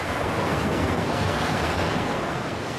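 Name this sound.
ocean waves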